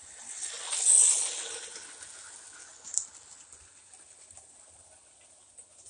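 O-gauge model train led by a Class 35 Hymek diesel locomotive running past close by, its motor and wheels on the track rising to a brief peak and fading within about two seconds. A single sharp click about three seconds in, then faint ticks.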